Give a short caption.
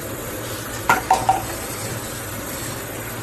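HYTB-150S automatic round-jar labeling machine running: a steady hum and running noise from its conveyor and drive.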